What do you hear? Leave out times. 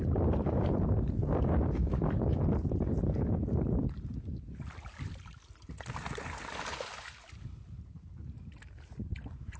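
A dog moving about in a shallow muddy puddle.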